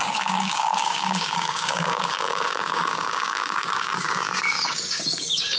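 Water poured from a stovetop kettle into a ceramic mug, in one steady stream that stops about four and a half seconds in.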